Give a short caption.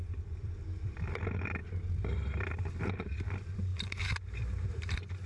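Jeep Cherokee XJ crawling slowly off-road, heard from beneath the vehicle: a steady low engine and drivetrain rumble with scattered knocks and scrapes as the suspension works and the underside meets brush.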